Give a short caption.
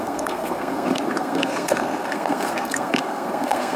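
Fork and knife clicking and scraping against a titanium pot while small sausages are cut up: an irregular run of sharp metallic clicks over a faint steady hiss.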